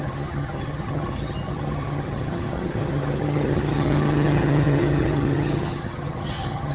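Steady low hum, with a louder low rumble that swells up a little past the middle and fades again over about two seconds.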